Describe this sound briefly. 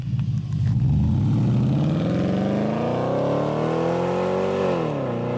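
Supercharged V8 of a Range Rover, straight-piped with its mufflers deleted and Dynomax Race Bullet mufflers in place of the stock resonators, revved repeatedly while standing. Later it pulls away hard.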